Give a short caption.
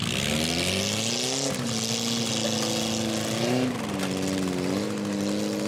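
Car engine revved up and held at high revs, wavering up and down, as a car stuck in snow tries to drive free.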